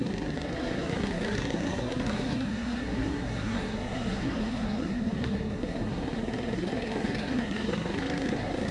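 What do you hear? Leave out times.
Two-stroke Vespa scooter engine running at low speed in stop-and-go traffic, its pitch rising and falling a little with small throttle changes.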